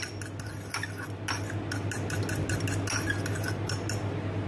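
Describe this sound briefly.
A metal fork beating a raw egg in a small ceramic ramekin, its tines clicking rapidly against the bowl.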